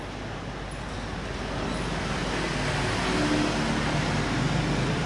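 Steady background noise of the location: an even rumble and hiss over a constant low hum, growing louder over the first few seconds.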